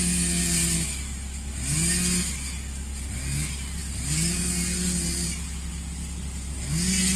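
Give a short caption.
Bobcat skid-steer loader's diesel engine running.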